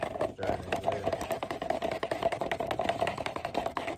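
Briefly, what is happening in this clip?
Wooden mixing stick stirring fiberglass resin and hardener in a plastic cup, scraping and knocking rapidly against the cup's sides and bottom.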